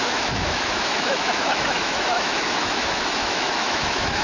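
Steady rushing of a shallow mountain stream running over rocks.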